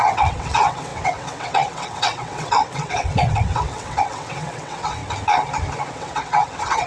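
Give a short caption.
Frying in a steel kadhai.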